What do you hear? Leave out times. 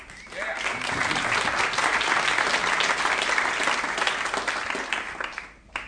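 Audience applause, preceded by a short wavering cheer from someone in the crowd.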